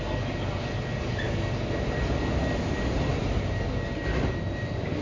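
Steady hum and rumble inside a Singapore MRT C751A metro car standing at a station platform, with a faint high steady whine. No rising or falling motor pitch: the train is not yet pulling away.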